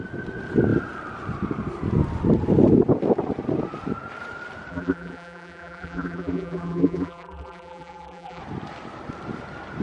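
Emergency vehicle siren wailing, its pitch slowly rising and falling about every five seconds, over footsteps on the pavement and wind on the microphone.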